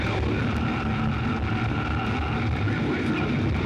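Heavy metal band playing live, loud and steady: a distorted guitar chord held and ringing out as a continuous drone, with no clear drum beat.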